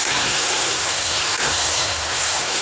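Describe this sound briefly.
Fresh tomato paste sizzling as it hits hot oil and fried onions in a steel kadhai, while a metal ladle stirs it and clicks against the pan a few times.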